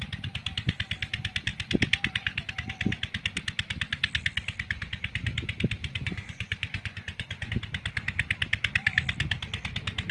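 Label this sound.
engine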